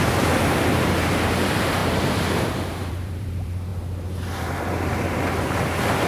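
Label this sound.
ocean waves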